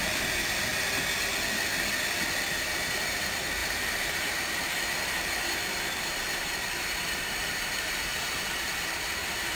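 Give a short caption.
Small steam tank locomotives shunting in a yard.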